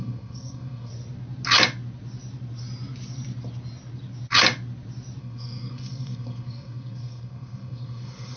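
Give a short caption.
Car central-locking door lock actuator firing its plunger to throw a sliding door latch, switched from the control card's push button.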